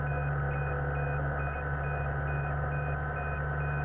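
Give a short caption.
Steady electrical hum and a high whine with a faint, evenly pulsing beep, picked up by the small camera riding on the RC plane.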